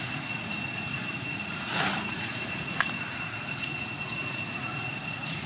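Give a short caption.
Steady high-pitched insect drone of a forest, two even tones held without break.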